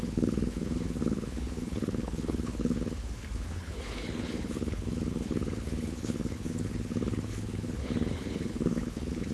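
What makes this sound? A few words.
cat purr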